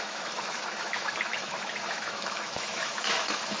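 Potato strips, jalapeno slices and onion rings deep-frying in hot peanut oil: a steady sizzling hiss with small crackles. A few sharp clicks come near the end.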